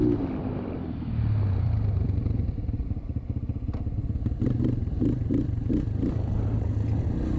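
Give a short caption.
Yamaha TT-R125 dirt bike's single-cylinder four-stroke engine running while being ridden around, revving up and dropping back several times as the throttle is worked.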